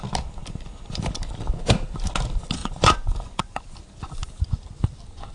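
Irregular clicks, taps and rubbing of a handheld phone being moved and objects being handled, with one sharper plastic-sounding knock about two and a half seconds in.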